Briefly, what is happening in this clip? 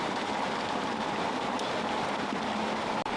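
Steady rush of running water.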